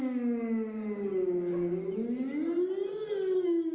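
A man's loud, drawn-out theatrical yawn, voiced without a break. Its pitch slides down, rises again about two seconds in, and falls back near the end.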